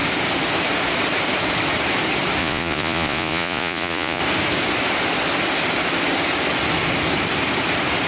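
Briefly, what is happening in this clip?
Heavy rain falling steadily, a dense even hiss.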